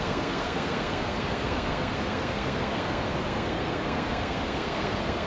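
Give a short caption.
Waterfall pouring over a rock ledge into a rocky mountain stream.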